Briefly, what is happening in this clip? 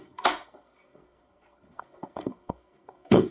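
Cardboard trading card boxes being handled and set down on a table: a run of sharp knocks and taps.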